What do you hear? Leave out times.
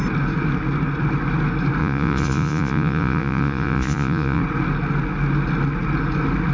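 Steady wind rush and rumble on a bicycle-mounted action camera's microphone while riding a road bike at about 23–24 mph, with a few short bursts of higher hiss.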